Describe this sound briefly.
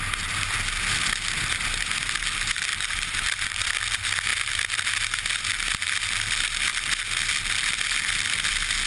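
Rushing hiss of tyre spray and road noise from a Škoda Octavia RS's wheel on a soaking wet track at speed, with wind on the microphone and the engine running low underneath.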